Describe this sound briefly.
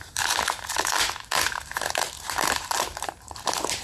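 Foil-lined pouch of Half and Half pipe tobacco being opened and unfolded by hand, crinkling with many irregular crackles.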